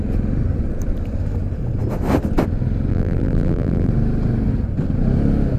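Motorcycle engine running at low road speed, heard from the rider's seat together with wind and road noise; a short hiss about two seconds in.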